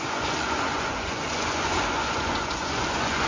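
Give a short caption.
Heavy monsoon rain pouring down hard, a steady rushing downpour that swells and eases slightly.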